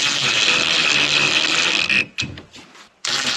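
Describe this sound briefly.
Power drill driving screws.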